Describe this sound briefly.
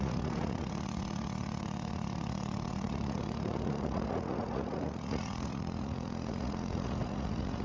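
Briggs & Stratton LO206 four-stroke single-cylinder kart engine at racing speed, heard from on board. Its note climbs gradually.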